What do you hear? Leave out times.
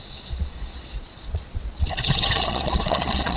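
Scuba diver breathing through a regulator underwater.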